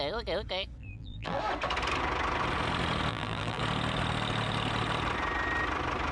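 Tractor engine starting about a second in and then running steadily, with a deeper rumble in the middle.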